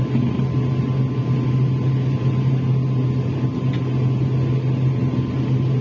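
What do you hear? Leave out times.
ATR 72 turboprop's engines and six-blade propellers running steadily while the aircraft taxis, heard from inside the cabin as a loud, even low drone with a faint steady whine above it.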